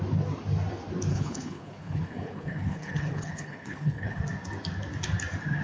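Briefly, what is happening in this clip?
Computer keyboard typing: a quiet, irregular run of key clicks as short commands are entered.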